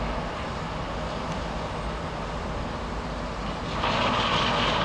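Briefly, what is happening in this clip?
An approaching passenger train, rumbling steadily.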